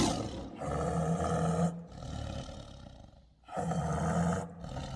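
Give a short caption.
Tiger roaring and growling.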